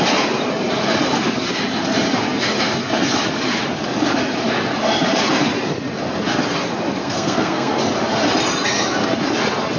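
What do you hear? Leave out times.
Double-stack intermodal container train rolling past close by: a steady rumble of steel wheels on the rails with frequent irregular clicks and clatter from the well cars.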